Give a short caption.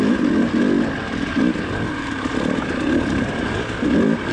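Dirt bike engine, heard close up from the bike's own camera, revving up and fading back again and again as the throttle is worked on and off over rough trail.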